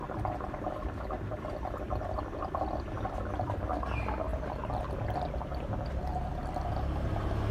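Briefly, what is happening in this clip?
DIY protein skimmer running: water and air bubbles churning in its chamber, a steady bubbling, trickling pour of water.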